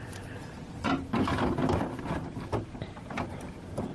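Plastic parts of a Robot Spirits Guair action figure clicking and knocking as it is handled and posed with its sword. The clicks come in a short cluster starting about a second in.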